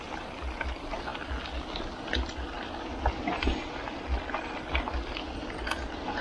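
Mountain bike rolling over a dirt trail: a steady crackle of tyres on loose ground with scattered clicks and rattles from the bike, and wind buffeting the action camera's microphone.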